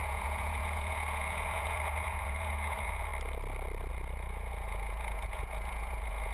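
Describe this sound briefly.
Go-kart engine running at speed, heard from a camera mounted on a kart, its pitch rising and falling without a break.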